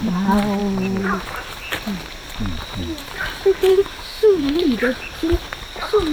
Night walk in the mountain, Frog sounds, Firefly